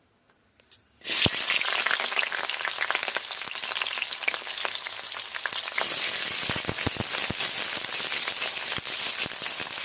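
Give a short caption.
Sliced onions and other chopped vegetables (tomatoes, capsicum, garlic, ginger) sizzling as they fry in hot mustard oil in a kadai, with scattered crackles.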